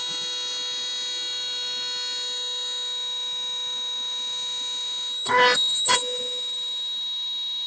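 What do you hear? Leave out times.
CNC router spindle running with a steady high whine while its bit mills a wooden box-call blank held in a rotary fourth axis.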